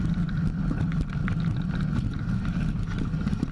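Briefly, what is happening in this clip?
Mountain bike riding over a bumpy dirt trail, heard from a camera mounted on the bike: a steady low rumble of wind buffeting the microphone and tyre noise, with frequent knocks and rattles from bumps.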